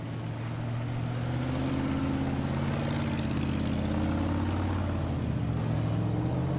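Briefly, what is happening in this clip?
Heavy recovery wrecker's engine running under load as it tows a disabled rock buggy up a steep dirt trail, its pitch rising and falling with engine speed.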